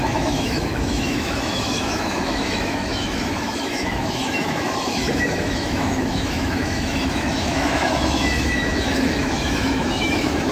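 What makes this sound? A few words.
freight train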